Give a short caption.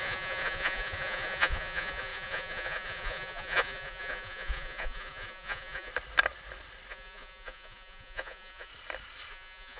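Motorcycle riding along a street, heard from the bike: steady muffled road and wind noise with a faint high whine, broken by scattered sharp clicks and rattles.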